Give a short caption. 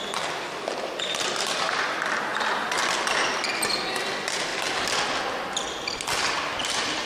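Badminton rally in a sports hall: many sharp racket strikes on the shuttlecock and short high shoe squeaks on the court floor, over the steady background noise of the hall.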